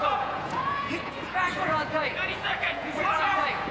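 Raised voices shouting in the arena, several at once in places, high and strained rather than conversational.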